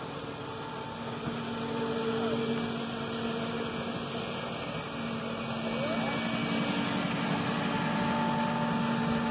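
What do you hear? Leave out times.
Model passenger train running on a model railroad track, a steady electric motor hum with the rattle of wheels on the rails.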